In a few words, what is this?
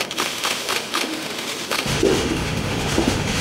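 camera shutter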